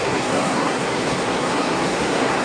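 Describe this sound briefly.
Steady rain: an even, unbroken hiss.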